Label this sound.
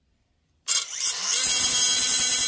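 cutoff tool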